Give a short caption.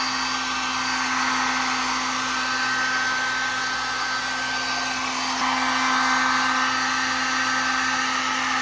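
Heat gun running steadily: an even rush of blown air with a constant motor hum.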